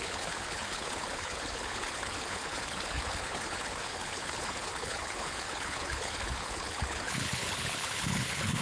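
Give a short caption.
Steady outdoor riverbank ambience: an even rushing hiss like flowing water.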